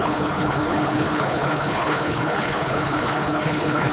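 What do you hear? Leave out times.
Steady electric motor hum.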